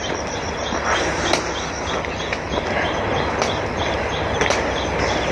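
Crickets chirping steadily in short, evenly repeated high pulses, with a few sharp taps at irregular intervals.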